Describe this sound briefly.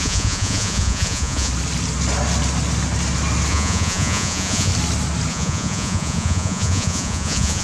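Steady low drone of a diesel road-construction machine running, under a constant hiss of outdoor noise.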